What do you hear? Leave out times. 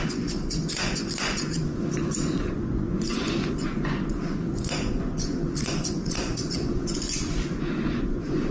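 Grooming scissors snipping the hair around a dog's face: irregular sharp snips, sometimes several in quick succession, over a steady low hum.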